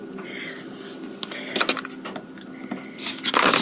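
Rotary cutter slicing through quilting fabric along an acrylic ruler on a cutting mat: one short cut near the end, after a few faint ticks of handling.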